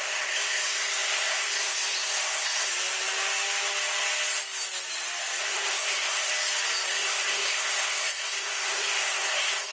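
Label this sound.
table saw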